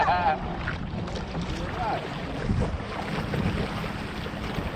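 Water rushing along the hulls of a Weta trimaran under sail, with wind buffeting the microphone. A child's high-pitched voice sounds briefly at the start.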